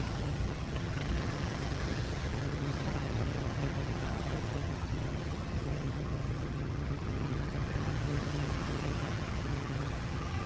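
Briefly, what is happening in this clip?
Steady wind rumble on the microphone of a car-mounted GoPro, over the noise of the car moving through street traffic.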